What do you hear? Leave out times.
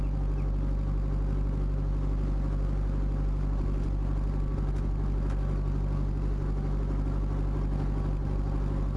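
Narrowboat's diesel engine running under way.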